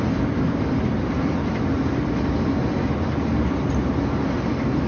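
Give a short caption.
Steady in-cabin noise of a car driving at road speed: low engine hum and tyre rumble.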